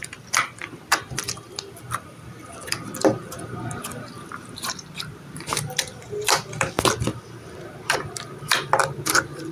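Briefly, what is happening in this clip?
Slime being kneaded and squeezed by hand, making sticky clicks, squelches and small air-pocket pops.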